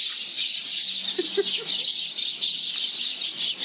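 A dense, continuous chorus of small birds chirping, many quick high notes overlapping.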